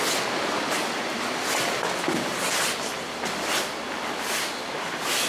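Slow footsteps, about one a second, over a steady background hiss.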